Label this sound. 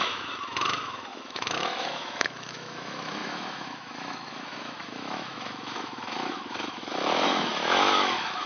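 motorcycle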